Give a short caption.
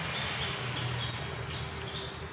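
Marker pen squeaking in short strokes on a whiteboard as words are written, over a low steady hum.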